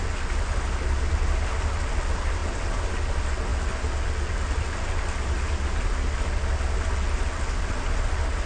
Utena, Lithuania, mud clearing multichannel
the study of mud clearing basin. multichannel recording. omni, contact, electromagnetic